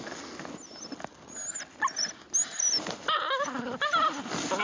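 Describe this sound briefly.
Dutch shepherd puppies, seven weeks old, give many short high yips and whines while biting and tugging at a bite sleeve.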